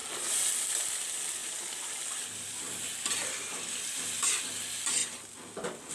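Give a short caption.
Vegetables frying in a spiced curry in a wok-like karai, sizzling steadily as a metal spatula stirs them.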